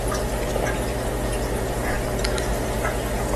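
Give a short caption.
Steady hum and trickling water of a running aquarium, with faint scattered drip-like ticks.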